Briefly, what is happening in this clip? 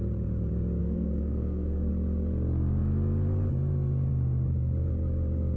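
Yamaha MT-07's parallel-twin engine heard from the rider's seat under way.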